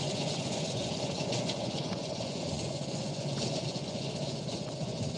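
Engine of a machine cutting a kasuri methi (fenugreek) crop, running steadily.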